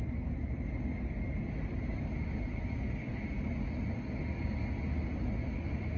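N700S Shinkansen train running at speed: a steady rumble of the running gear with a faint high whine.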